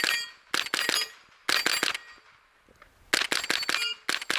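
Rapid semi-automatic rifle shots fired in quick strings, about five bursts of closely spaced cracks. Steel targets ring briefly after several of the hits.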